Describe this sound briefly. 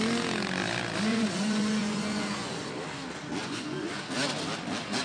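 Several motocross bikes revving hard at once, many engine notes rising and falling over one another as they are bogged in wet sand and water.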